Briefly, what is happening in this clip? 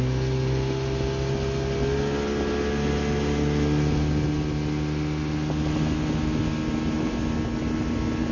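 Motorboat engine running under way, a steady drone.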